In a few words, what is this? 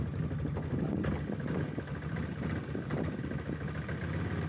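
ATV engine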